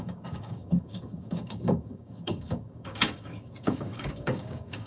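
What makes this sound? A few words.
bed slats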